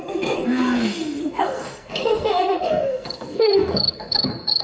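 Children giggling and laughing, with a woman's voice among them. In the last second and a half, a high-pitched beep pulses about three times a second.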